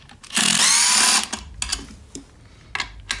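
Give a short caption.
Bosch cordless driver backing out the 10 mm bolts of a snowmobile engine's recoil housing: six short runs, each whirring up and winding back down, with light clicks of handling between them.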